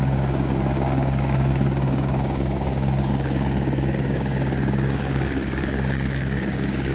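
Helicopter running on the helipad, a steady loud drone of its engine and rotor.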